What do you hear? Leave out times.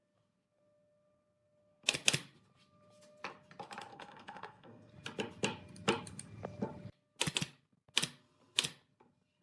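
Nail gun firing nails into pine boards: groups of sharp snaps at irregular spacing, mixed with knocks of boards being handled on a wooden workbench.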